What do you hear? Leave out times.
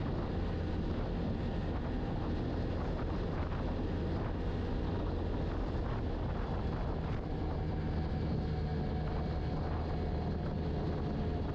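ODES 800 quad's engine running steadily under way at an even road speed, with wind noise on the microphone.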